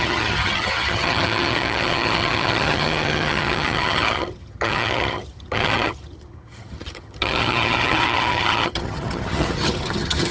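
Electric winch on a Yamaha ATV running with a steady hum as it reels in steel cable, with the cable balling up on one side of the drum. It runs for about five seconds, stops, runs in two short bursts, pauses, runs again for about a second and a half, then stops. Rustling and cable-handling noises follow.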